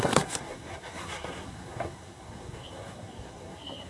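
Handling noise from the recording phone being moved: a quick cluster of knocks and rubs in the first half second. This is followed by faint background noise with a thin, high chirp that repeats a few times near the end.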